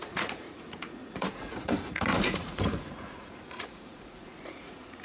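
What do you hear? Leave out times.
Irregular sharp clicks and light knocks.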